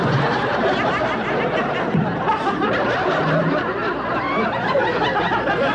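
Several people laughing heartily and without a break, men's laughter to the fore.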